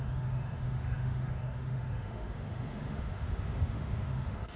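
Diesel engine of a semi-truck tractor running as it pulls a loaded lowboy trailer into place, a steady low hum that eases off a little past halfway.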